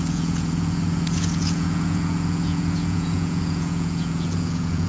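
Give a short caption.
A steady low hum from a running motor, unchanging throughout, with a few faint clicks and rustles of handling.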